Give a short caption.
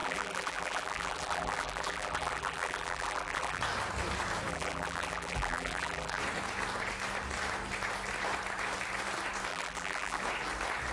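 Theatre audience applauding: dense, continuous clapping that holds steady throughout.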